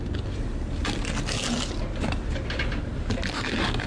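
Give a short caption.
Rough scraping and crinkling from hand work on the roof's underlayment patch, with a few sharp clicks.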